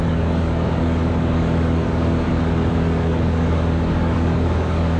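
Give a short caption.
Single-engine Cessna's piston engine and propeller at climb power, a loud steady low drone heard from inside the cockpit.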